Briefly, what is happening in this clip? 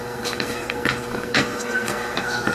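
Hands rolling and pressing a sticky herbal-wormer-and-molasses dough into a rope on a plastic lid: scattered soft taps and clicks.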